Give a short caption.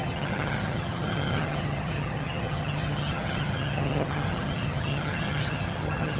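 Birds calling.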